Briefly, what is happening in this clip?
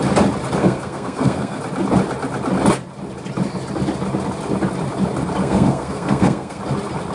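Hotpoint Aquarius 6 kg washing machine running with a load of drink cans and bricks: a steady motor hum under continuous irregular clattering and banging as the load tumbles in the drum.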